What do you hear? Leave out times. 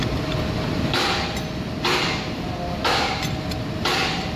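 Metal clinks of a spanner on the three-jaw chuck and cast iron flange as the chuck jaws are worked, over a steady machine hum.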